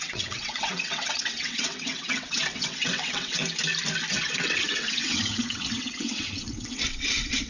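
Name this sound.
tap water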